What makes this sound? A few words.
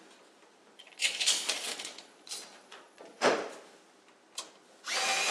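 cordless screwdriver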